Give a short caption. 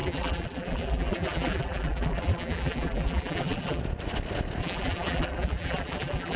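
Auto-rickshaw engine running steadily at road speed, with wind buffeting the microphone.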